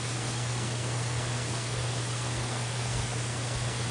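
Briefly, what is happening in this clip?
Steady, unchanging hiss with a constant low hum underneath: the open microphone of a clifftop bird-nest camera, with no calls or other events.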